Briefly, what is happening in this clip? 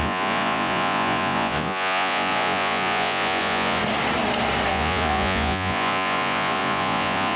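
Shantui DH17C2 crawler bulldozer working as it pushes a pile of dirt with its blade: engine and tracks running steadily.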